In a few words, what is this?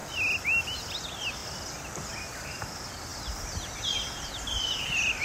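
birds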